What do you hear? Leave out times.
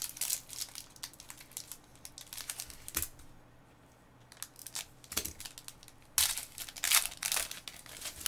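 Foil wrappers of 2015-16 Panini Totally Certified basketball card packs being torn open and crinkled by hand, in irregular rustling bursts with scattered sharp clicks as the cards are handled.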